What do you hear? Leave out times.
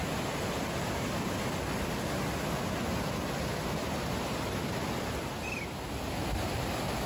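Fast mountain river rushing over boulders in white-water rapids.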